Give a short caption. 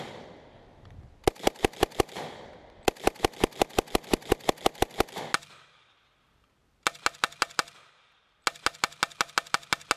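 AK-pattern rifles firing repeated quick strings of shots, a few rounds to over a dozen at a time, each string trailing off in echo.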